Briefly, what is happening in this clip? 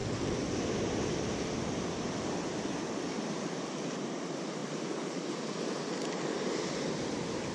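Sea surf breaking and washing over rocks, with wind buffeting the microphone.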